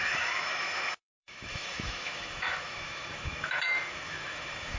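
Mash (urad) dal bubbling in an aluminium pot as its water boils off, with a cut about a second in to a quieter simmer. Two short clinks follow, the louder one with a brief ring near the end.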